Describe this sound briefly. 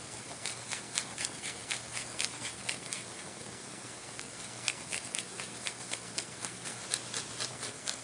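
Garlic clove rubbed on a small fine hand grater.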